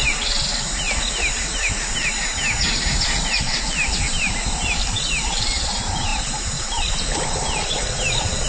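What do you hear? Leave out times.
Birds calling in the bush.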